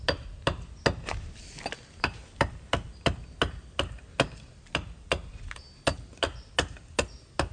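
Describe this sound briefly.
Hatchet chopping a green tan oak handle blank on a wooden chopping block.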